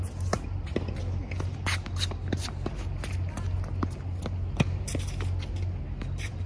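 Tennis rally on a hard court: racquet strikes and ball bounces as sharp pops a second or so apart, the loudest a little before five seconds in, with shoe scuffs between them, over a steady low hum.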